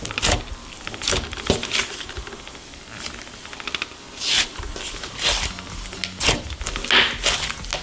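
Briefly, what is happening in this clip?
Thick, soft cloud-dough slime being pressed and pulled apart by fingers, giving irregular soft crackles and small tearing pops.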